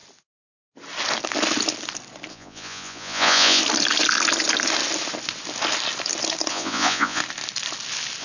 mop squeeze water drops into plastic bucket
recorded with Sony PCM-D50, Tascam DAP1 DAT with AT835 stereo mic, or Zoom H2
drops, into, bucket, mop, water, squeeze, plastic